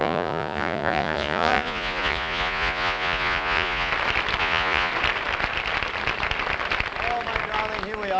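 Live studio audience laughing and applauding, a dense rattle of many hands clapping that holds for several seconds and thins out near the end.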